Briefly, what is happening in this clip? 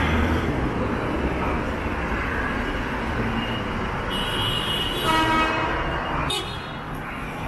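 Light city traffic passing on a wet road.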